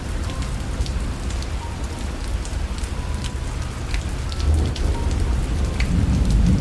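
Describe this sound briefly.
Steady rain ambience.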